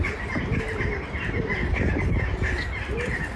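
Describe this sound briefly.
Birds chirping and calling: a busy run of short high chirps alongside a lower call that repeats again and again, each note falling slightly. A few soft knocks of stone rubble being moved can be heard.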